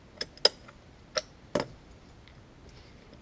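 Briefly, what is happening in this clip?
Irregular sharp metallic clicks and knocks from the parts of a disassembled ECM condenser fan motor being handled and fitted together.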